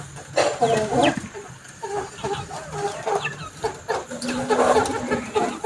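Birds calling in many short, quick notes, starting about half a second in.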